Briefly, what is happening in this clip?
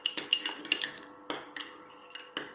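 Hand spice grinder twisted over a small bowl.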